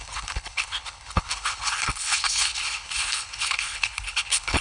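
Cardstock and paper being handled: faint rustling with a few light clicks and taps as a card and a paper strip are moved and fitted together, the sharpest about one and a half seconds in and again about three and a half seconds in.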